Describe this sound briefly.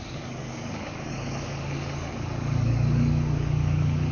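Handheld kitchen blowtorch flame making a steady roar as it browns the melted cheese topping.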